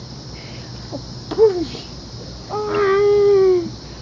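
A young boy's wordless vocalising: a short call about halfway through, then a long drawn-out call, sliding slowly down in pitch, near the end. A steady high-pitched hiss runs underneath.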